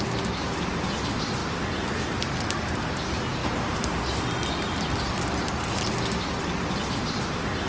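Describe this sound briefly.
Outdoor ambience: a steady low rumble and hiss with faint, scattered bird chirps and small ticks.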